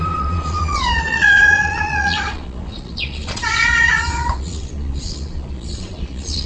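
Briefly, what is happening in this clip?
A cat meowing several times, with pauses between the calls; one longer meow falls in pitch.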